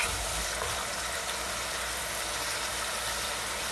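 Grated carrots frying in coconut oil in a pot on a gas stove, a steady sizzle, with two light clicks about half a second and half a second in.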